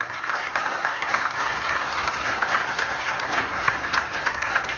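Audience applauding: many people clapping, breaking out at the start and going on steadily.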